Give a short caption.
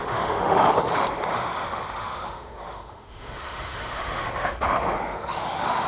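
Radio-controlled off-road car driving laps on a dirt track.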